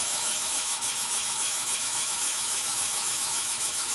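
Brass wax seal stamp being rubbed by hand on wet 400-grit wet/dry sandpaper: a steady, gritty hiss of wet sanding, deburring the laser-engraved metal.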